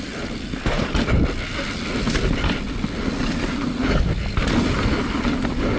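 Mountain bike riding fast down a rough dirt trail: steady rush of tyres and wind, broken by a handful of sharp knocks and rattles as the bike hits bumps.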